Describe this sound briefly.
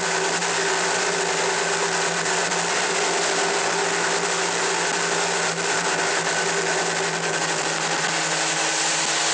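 Twin outboard motors driving a boat at speed, a loud steady drone mixed with the rush of wind and churning water.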